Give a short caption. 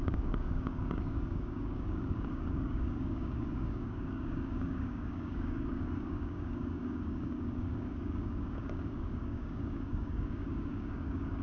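A motor running.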